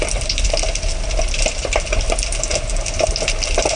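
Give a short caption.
Underwater ambience heard through an action camera's housing: a constant crackle of scattered small clicks over a low rumble, with a faint steady hum.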